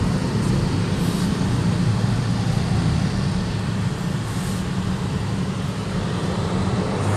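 Steady low engine hum and road noise inside the cabin of a Suzuki S-Presso automatic, a small three-cylinder hatchback, moving slowly in city traffic, with a few faint light clicks.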